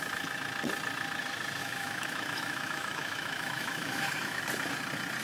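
A 4x4 off-road vehicle's engine idling steadily as it creeps slowly down a steep, rutted slope. A single sharp click about half a second in.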